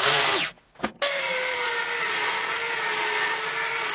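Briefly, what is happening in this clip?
Angle grinder with a thin cut-off disc cutting through 10 mm steel plate: a steady motor whine under a gritty hiss of the disc on steel, dipping and wavering slightly as the cut is worked.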